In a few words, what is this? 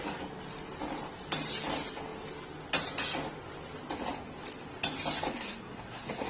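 spoon in wok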